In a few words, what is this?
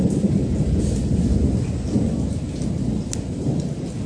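thunder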